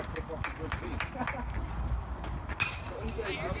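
Hand claps in a quick even rhythm, about three a second, for the first second and a half of a cheer, then a single clap near three seconds, over a low steady rumble.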